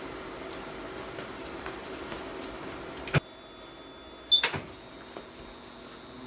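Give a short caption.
Diagnostic X-ray machine taking an exposure.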